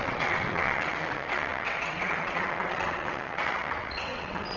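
Table tennis rally: the plastic ball clicks off the bats and the table in a quick back-and-forth, echoing in a large hall.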